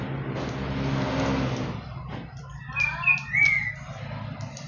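A passing vehicle: its noise swells over the first two seconds and drops away, over a steady low hum. About three seconds in come two short, high calls that rise and fall in pitch, the loudest sounds here. Sharp snaps of yard-long beans broken by hand into a metal bowl come now and then throughout.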